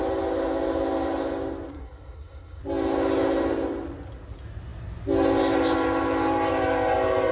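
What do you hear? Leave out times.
Air horn of Norfolk Southern ES44AC locomotive 8102 (Pennsylvania Railroad heritage unit) sounding the grade-crossing signal: long, long, short, long. The last long blast drops in pitch as the locomotive passes. Underneath, the rumble of the approaching train's engines grows louder.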